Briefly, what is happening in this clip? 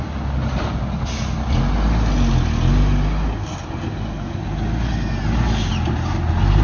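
Heavy diesel dump truck engine running under load.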